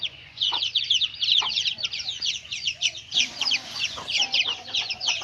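Many small birds chirping at once: a dense, continuous run of high, quick cheeps that slide downward, several each second, with a few lower calls mixed in.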